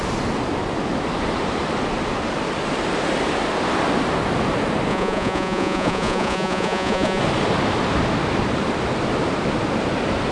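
Ocean surf breaking and washing up onto a beach, a steady rushing wash of noise.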